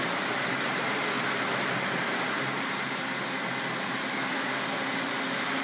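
Steady hum and hiss of a factory workshop's machinery and ventilation, even throughout, with a faint high whine.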